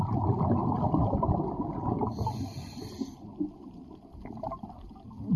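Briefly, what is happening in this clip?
Underwater breathing sounds of a scuba diver on a regulator: long spells of rumbling, gurgling bubble noise.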